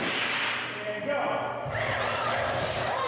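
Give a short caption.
Confetti cannons firing.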